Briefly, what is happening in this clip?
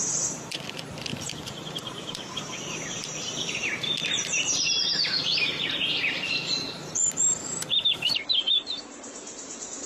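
Birds chirping and tweeting, with a few sharp clicks.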